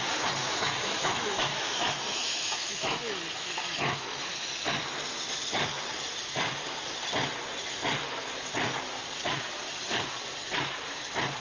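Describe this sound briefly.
Soviet Su-class steam locomotive hauling passenger coaches past at speed, with a fast, even chuff of exhaust over steam hiss and running noise.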